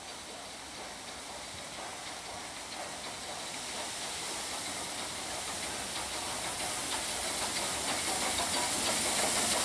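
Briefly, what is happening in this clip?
LMS Royal Scot 46115 Scots Guardsman, a three-cylinder 4-6-0 steam locomotive, running through with its train of coaches.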